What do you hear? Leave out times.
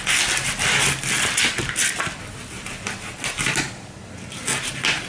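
Fillet knife cutting and scraping through a croaker fillet on a plastic cutting board, flaying the meat off the skin.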